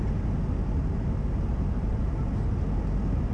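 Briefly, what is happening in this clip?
Steady rush of airflow and engine noise heard from the cockpit of an Airbus A320 in flight.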